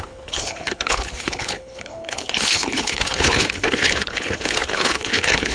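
Crinkling and rustling of packaging with irregular small clicks and knocks, as hands rummage through boxes of tools and parts looking for a drill bit.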